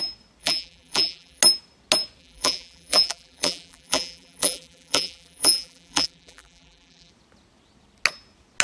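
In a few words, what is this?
hatchet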